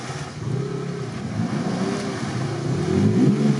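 Toyota FJ Cruiser's engine revving hard, its pitch rising and falling repeatedly, as it pulls the vehicle under heavy load up out of deep water, with water churning around the wheels. The revs climb louder about two and a half seconds in.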